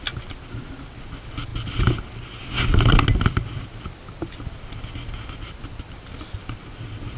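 Spinning reel being cranked and rod and tackle handled in a small boat, with a louder burst of rustling and knocks about two and a half seconds in.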